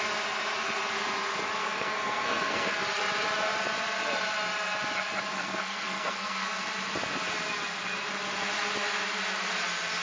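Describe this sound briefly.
Multirotor camera drone in flight, its propellers giving a steady buzzing hum made of several tones whose pitch wavers as the motors speed up and slow down.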